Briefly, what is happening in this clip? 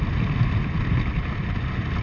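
Honda Forza 125 scooter's single-cylinder four-stroke engine running along with low wind rumble on the microphone.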